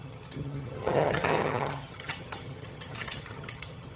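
Plastic packet of buckwheat flour crinkling as it is emptied and shaken over a glass bowl. About a second in there is one louder rustle lasting under a second, with faint small ticks around it.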